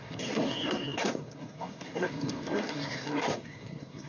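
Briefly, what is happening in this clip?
Metal hand tools and a scooter brake lever being handled: about half a dozen sharp clinks and knocks, spaced unevenly, over a faint steady hum.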